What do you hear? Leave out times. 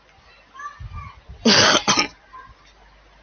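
A man clears his throat with a cough.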